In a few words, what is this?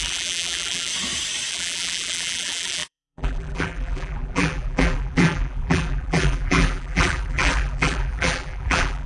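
rice cooker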